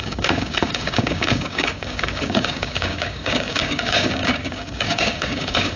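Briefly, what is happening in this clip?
Irregular clicks, taps and scrapes of a small screwdriver working screws out of a plastic mounting plate on cardboard packaging, with plastic and cardboard being handled.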